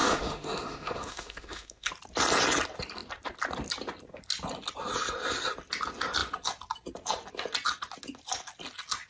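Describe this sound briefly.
Close-up eating of zhajiangmian noodles with chopsticks: about five loud slurps of noodles spread through, with chewing and crunching and small clicks of the chopsticks against the bowl in between.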